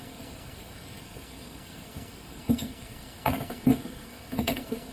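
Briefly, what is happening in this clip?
Hands working pizza dough around the edge of a metal baking tray.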